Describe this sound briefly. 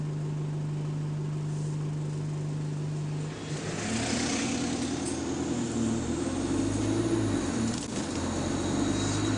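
Bus engine heard from inside the passenger saloon. It idles steadily.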